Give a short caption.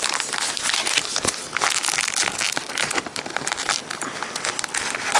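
Paper wrapper of a trading-card box-topper pack crinkling and tearing as it is opened by hand, in an irregular run of crackles.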